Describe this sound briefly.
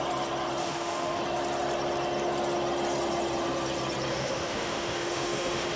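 Small electric motor of a homemade miniature tractor-and-thresher model running with a steady whine, its pitch dipping and wandering as the load on it changes.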